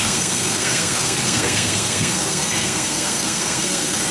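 Kitchen tap running: a steady, even rush of water.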